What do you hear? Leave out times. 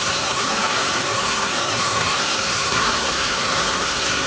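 Race powerboat's engine running steadily at speed, heard from the open cockpit over a constant rush of wind and water. The pitch holds level throughout.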